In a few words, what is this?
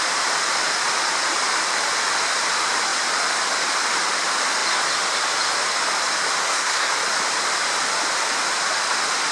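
outdoor ambience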